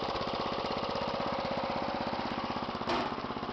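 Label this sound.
tractor engine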